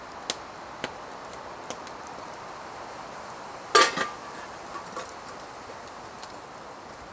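A dog eating dry food from a metal bowl, with scattered light clicks of kibble and teeth against the bowl. About halfway through comes one loud metallic clatter with a short ring as metal camp gear is handled.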